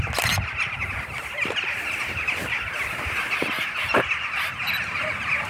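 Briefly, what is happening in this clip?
A huge flock of rooks cawing together in a dense, continuous chorus that grows louder as the birds pour overhead. Scattered sharp clicks from a DSLR camera shutter cut through it.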